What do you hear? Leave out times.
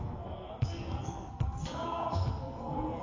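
Basketballs bouncing on a hardwood gym floor in a pickup game, with repeated thuds throughout, sneakers squeaking in short high chirps, and players' voices, all echoing in a large gymnasium.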